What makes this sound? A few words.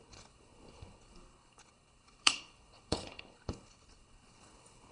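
wire cutters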